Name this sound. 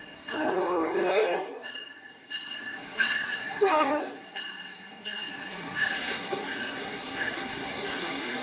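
train horn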